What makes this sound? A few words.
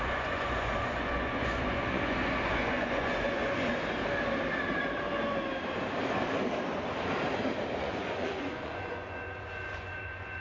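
diesel locomotive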